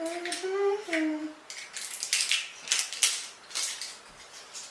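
A woman humming a few rising notes, then a run of clicks, knocks and rattling as jars, lids and other tabletop items are handled and packed into a bag.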